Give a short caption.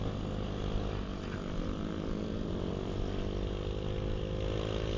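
Honda Beat Street scooter's small single-cylinder engine and exhaust running under way at a steady cruise, with a buzzy note that sounds like a chainsaw.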